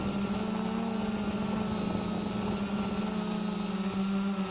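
Steady hum and whine of a camera drone's motors and propellers: a low buzz with higher whining tones above it that waver slightly in pitch as it hovers.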